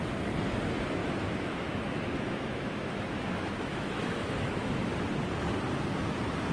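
Steady ocean surf washing up a sandy beach, an even rushing noise without a break, with some wind buffeting the microphone.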